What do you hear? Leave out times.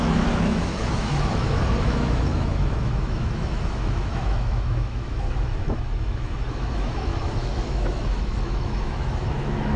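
City road traffic heard from a bicycle: a steady low rumble.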